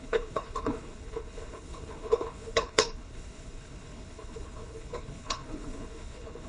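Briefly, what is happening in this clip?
Small screws clicking and clinking against an aluminum engine cover as they are placed and turned in by hand.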